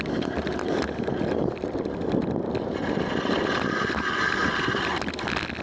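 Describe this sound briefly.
Wind rushing over a bicycle-mounted camera microphone, with tyre noise from a bicycle rolling on a paved path.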